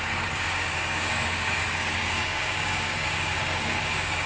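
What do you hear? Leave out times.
Band sawmill machinery running steadily, a low hum under a higher whine, with the saw not cutting.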